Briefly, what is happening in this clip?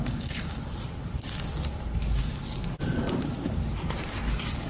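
A wooden spoon stirring thick cake batter in a ceramic bowl.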